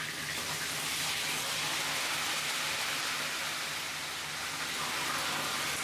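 Whole fish frying in hot oil in a pan: a loud, steady sizzle that swells a little about a second in as more fish go into the oil.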